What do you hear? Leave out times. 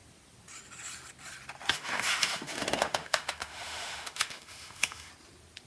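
Paper rustling and crinkling as a picture book's page is turned, with several sharp little clicks.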